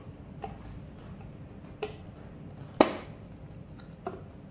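About five sharp plastic clicks and snaps, spread out, the loudest about three seconds in: the scooter's headlight wiring and plastic stem cover being pressed and clipped into place by hand.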